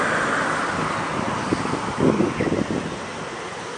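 Road traffic noise: a vehicle passing and fading away over the first second or so, then a softer steady background with a few short low sounds around the middle.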